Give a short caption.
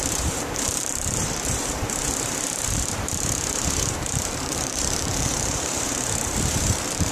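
A steady high-pitched insect chorus, such as crickets or grasshoppers, over outdoor ambience.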